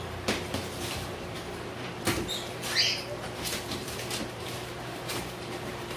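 Cardboard box being opened: a knife cutting through packing tape, then the flaps pulled apart with irregular scrapes and crackles of cardboard. The loudest crackle comes about three seconds in. A steady low hum runs underneath.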